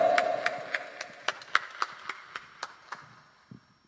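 A few people clapping, the claps scattered and thinning until they die away about three seconds in. Under them a single held note from the stage rings out and fades.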